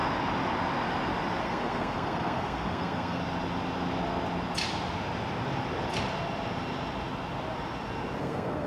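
Steady city street traffic noise as a Bombardier Flexity streetcar moves off along its tracks and cars drive past, with two short sharp clicks about four and a half and five and a half seconds in.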